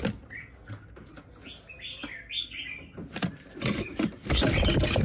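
Chinese hwamei giving a few short chirping calls, then about four and a half seconds in a loud flurry of wing flapping and scrabbling inside a wooden box, lasting about a second.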